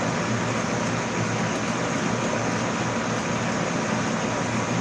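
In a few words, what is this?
room noise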